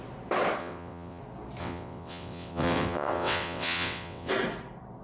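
About five sharp knocks and thuds as an electric pressure rice cooker is set down on a tabletop and a portable gas burner's butane canister is handled.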